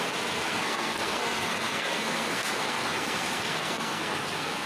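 A steady, even hiss of noise, with a few faint light ticks scattered through it.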